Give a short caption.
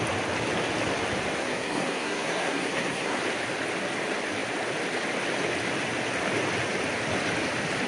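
Steady rush of running water from a stream or rapids, growing slightly louder.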